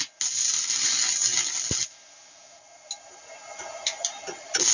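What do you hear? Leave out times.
Handheld 120-volt stick welder burning a 1/16-inch 6011 rod: after a few sharp ticks.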